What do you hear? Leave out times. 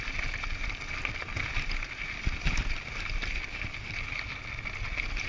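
Mountain bike rolling down rocky singletrack: tyres crunching over gravel and the bike rattling on frequent bumps, under rumbling wind on the microphone and a steady high buzz.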